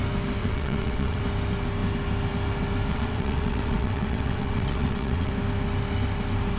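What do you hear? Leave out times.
Class A motorhome's engine running under load as it works through soft sand, over a steady deep rumble.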